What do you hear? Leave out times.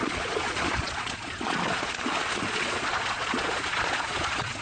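Water splashing and sloshing continually as a netful of large carp and rohu thrash in shallow water, with many irregular sharp splashes.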